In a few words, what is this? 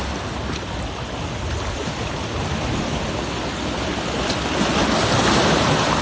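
noise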